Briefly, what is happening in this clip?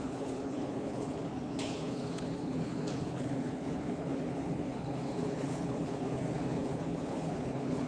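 MTR M-Train electric multiple unit running through an underground station without stopping: a steady rumble heard behind the platform screen doors.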